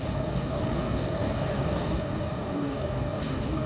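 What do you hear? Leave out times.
A JR Chuo Line train running, a steady low rumble with a steady hum above it.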